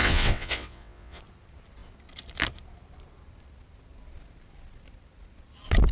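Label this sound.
bird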